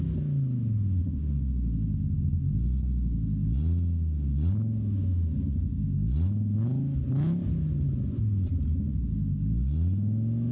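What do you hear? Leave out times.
Fiat Coupé 2.0 20V's naturally aspirated inline-five free-revved through a large aftermarket exhaust.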